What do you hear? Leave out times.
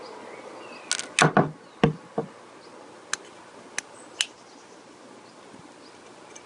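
Metal micro-SIM card cutter clicking and snapping as it is handled and pressed.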